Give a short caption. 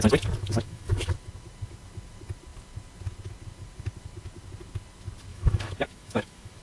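Handling noise at a soldering bench.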